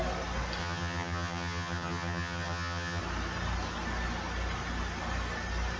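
Room tone: a steady low electrical hum with faint hiss, and no distinct sounds.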